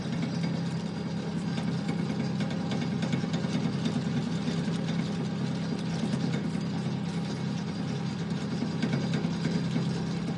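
Puffed-snack food extruder running: a steady low motor hum with a constant fine rattle of ticks.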